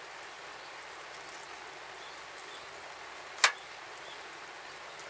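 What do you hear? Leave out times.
Kindling and paper catching fire in a small steel fire box.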